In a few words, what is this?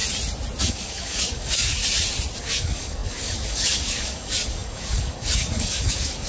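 leaves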